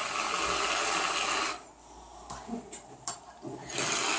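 Aerosol shaving foam spraying from the can into glass bowls: a steady hiss of just under two seconds, a few light clicks, then a second spray starting near the end.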